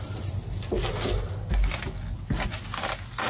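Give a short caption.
Footsteps going down cellar steps into a basement.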